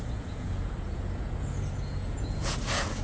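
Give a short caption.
Outdoor ambience.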